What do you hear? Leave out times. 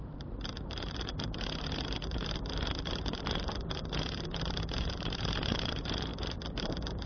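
Car driving along a town street.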